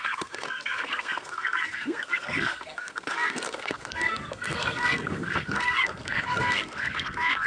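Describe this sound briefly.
A mixed flock of farm poultry calling over one another at feeding time: a continuous chatter of short calls with geese honking among them.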